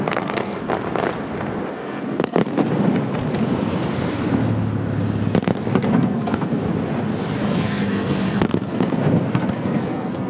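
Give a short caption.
Aerial fireworks display: shell bursts going off one after another, many sharp bangs in quick succession over a continuous rumbling, crackling bed, with denser crackle in a couple of stretches.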